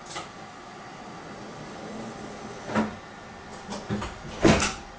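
Several sharp knocks and thumps inside a JR Shikoku 8000 series express train car, over a steady electrical hum. Two light clicks come first, then louder thumps about three, four and four and a half seconds in, the last the loudest.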